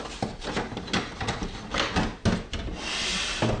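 A sheet of printer paper handled and set into the rear input tray of an HP DeskJet 4155e inkjet printer. Several light taps and clicks of paper and plastic, with a short rustle about three seconds in.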